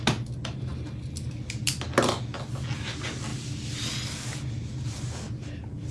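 A few sharp clicks just after the start and twice more around two seconds in, then a brief rustle about four seconds in, over a steady low hum.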